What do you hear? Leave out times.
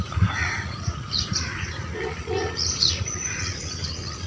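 Birds chirping in short, scattered calls.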